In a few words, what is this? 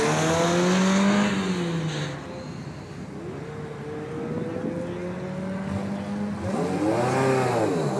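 sports car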